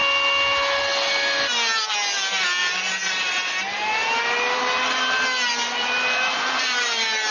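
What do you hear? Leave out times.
Electric hand planer shaving a wooden board.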